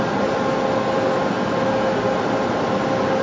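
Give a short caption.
Alstom AS-02 metro train standing at the platform, its air conditioning and auxiliary equipment running: a steady hiss with a steady hum in it.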